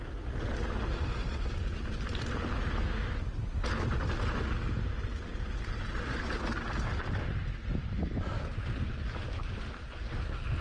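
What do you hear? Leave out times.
Mountain bike descending a rocky dirt trail at speed: wind buffeting the microphone over the rumble and crunch of knobby tyres on dirt and loose rock.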